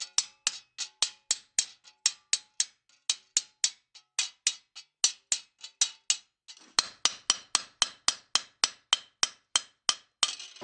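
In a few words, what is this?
hammer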